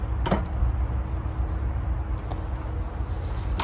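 Two light clicks, about half a second in and near the end, from hands working metal parts at the end of a mini excavator's hydraulic bucket cylinder, over a steady low rumble.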